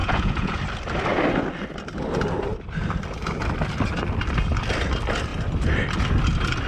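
Mountain bike descending a dry dirt trail: tyres rolling and crunching over dirt, with a dense, irregular clatter of the bike's chain and parts over bumps and a steady low rumble of wind on the microphone.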